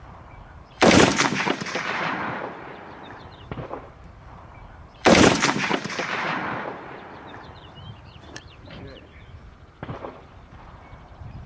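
Two rifle shots from an FN SCAR 17S, about four seconds apart, each a sharp crack followed by a rolling echo that fades over a couple of seconds.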